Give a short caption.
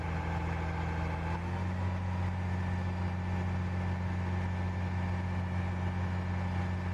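The Cummins 8.3 L straight-six diesel of a Ford F800 digger derrick truck runs steadily while the derrick boom is worked, with a thin whine above the engine note.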